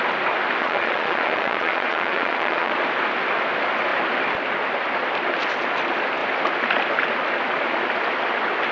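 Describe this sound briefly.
Creek water running over rocks.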